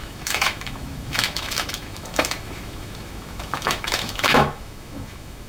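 Handling sounds: a handful of short rustles and knocks as packaging and objects are moved about, the loudest a little after four seconds in.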